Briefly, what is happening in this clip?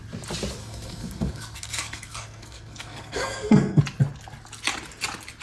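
Samoyed eating food scraps off a wooden floor: small crunching and lip-smacking clicks as it picks up and chews bits of carrot and cauliflower.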